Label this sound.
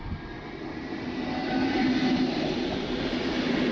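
train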